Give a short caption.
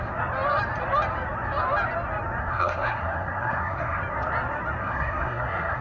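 A large flock of geese honking continuously, many calls overlapping into a steady clamour.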